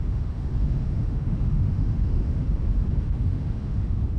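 Steady low outdoor rumble with no distinct events: wind buffeting the microphone over the distant hum of a city.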